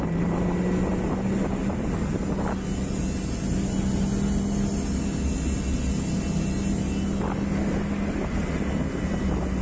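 BMW E36 engine and road and wind noise heard from inside the cabin, a steady low drone while cruising.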